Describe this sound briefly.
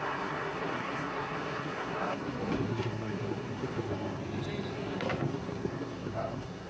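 A military vehicle's engine running with road noise as it drives.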